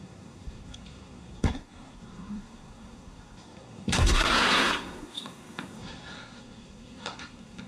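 A sharp knock, then a couple of seconds later a loud, sudden burst of noise that fades within a second, with a few faint clicks near the end.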